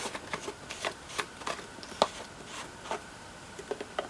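Irregular light clicks and taps of small objects, such as a cap, being handled on a work table, the loudest about two seconds in.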